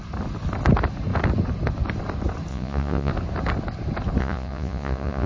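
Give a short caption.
Wind buffeting the microphone in uneven gusts, a dense low rumble with short blasts.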